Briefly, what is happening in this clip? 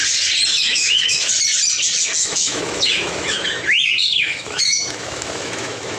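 A flock of budgerigars chattering and chirping continuously, with occasional sharper squawks.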